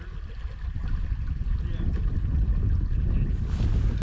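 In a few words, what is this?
wind noise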